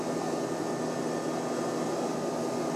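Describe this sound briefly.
Cabin noise inside an Airbus A321-231 climbing after takeoff: the steady drone of its IAE V2500 turbofan engines and the rush of air past the fuselage, with several steady tones held through it.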